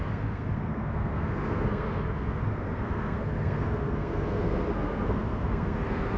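Steady wind noise rumbling on the microphone over open water.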